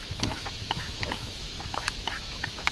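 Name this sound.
noodle slurping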